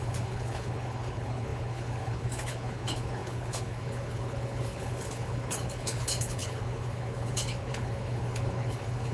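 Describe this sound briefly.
A macaw bathing in a metal water bowl: scattered splashes and clinks of the bowl at irregular moments, over a steady low hum.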